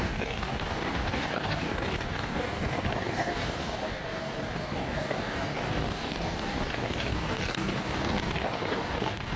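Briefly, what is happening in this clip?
Go-kart motor running hard, its note wavering up and down, mixed with wind noise on the head-mounted camera's microphone.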